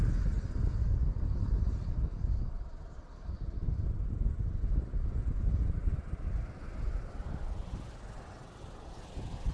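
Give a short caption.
Gusty wind buffeting the microphone as a low rumble that rises and falls, with road traffic on the highway.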